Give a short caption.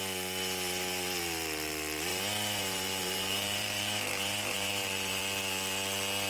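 Neotec 8105 two-stroke chainsaw on a chainsaw mill, ripping the first pass along a log.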